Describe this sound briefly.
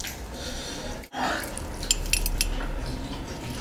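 Close-up eating sounds: wet chewing and lip smacking, and frequent sharp clicks as metal rings and bracelets knock against ceramic plates while curry and biryani are scooped up by hand.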